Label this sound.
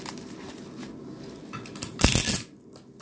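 paper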